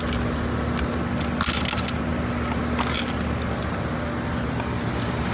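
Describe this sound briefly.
Pellet gun being handled.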